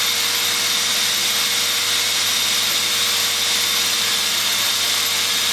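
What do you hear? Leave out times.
Tool-post grinder running at a steady whine, its wheel grinding the inside of a tapered steel bore with a continuous hiss while the Boxford lathe turns the work. This is internal grinding of an ER32 collet holder's taper bore to 8 degrees.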